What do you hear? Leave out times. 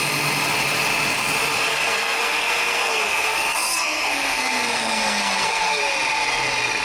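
Evolution R210SMS+ sliding mitre saw running and cutting through a block of softwood, a steady high motor whine over the rasp of the blade in the wood.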